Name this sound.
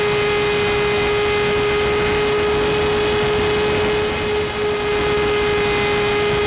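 ducted fan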